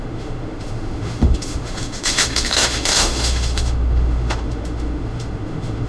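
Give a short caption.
Foil trading-card packs crinkling and cards being handled: scattered light clicks.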